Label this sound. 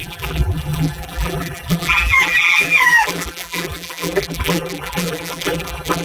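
rooster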